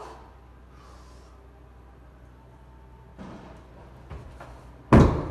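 A 60 kg sand-filled beer keg, dropped from a failed overhead press, hits the gym floor with one heavy thud about four and a half seconds in, hard enough to damage the floor. Fainter knocks come a second or two before it.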